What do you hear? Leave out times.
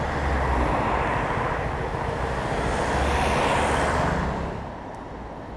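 A road vehicle passing close by.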